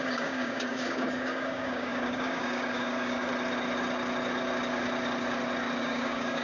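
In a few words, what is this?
truck engine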